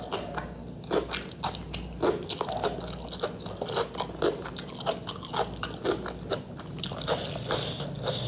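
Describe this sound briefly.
Close-miked chewing and wet mouth clicks of someone eating rice with chicken curry, along with fingers squishing and mixing the rice and curry on a metal plate.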